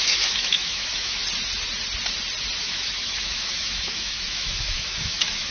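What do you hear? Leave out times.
Dry leaf litter rustling and crackling, with scattered small crackles and clicks.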